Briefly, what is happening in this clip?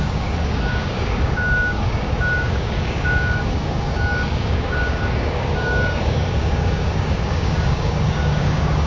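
Boeing 737-800's CFM56 jet engines running at taxi power as the airliner rolls past, a steady low rumble.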